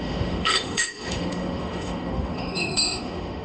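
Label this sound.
metal clink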